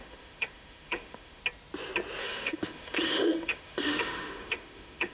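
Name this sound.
clock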